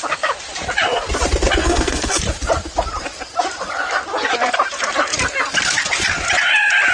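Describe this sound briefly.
Chickens clucking as they are fed grain.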